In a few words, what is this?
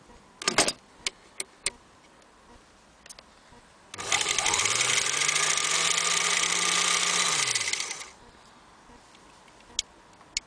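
sewing machine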